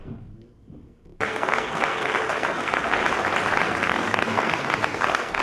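Audience applause that cuts in suddenly about a second in and carries on as a dense crowd of hand claps.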